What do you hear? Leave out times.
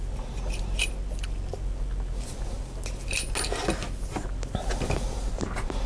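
Small clicks and clinks from the DJI Osmo Z-axis adapter arm being handled and folded, its metal and plastic joints knocking.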